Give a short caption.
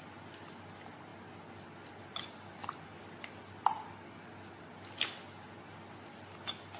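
Spatula stirring a thick, wet mixture of coconut and gelatin cubes in a glass bowl: faint squishing with scattered light clicks, about seven, as the spatula knocks the glass.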